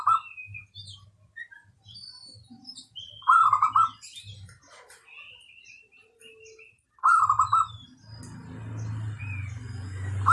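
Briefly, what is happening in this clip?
Caged zebra dove (perkutut) cooing.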